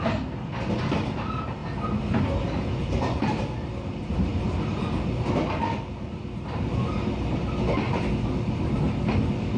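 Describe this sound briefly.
Mugunghwa-ho passenger train running at speed, heard from inside the carriage: a steady rumble of wheels on rail with irregular clicks and clacks over the track.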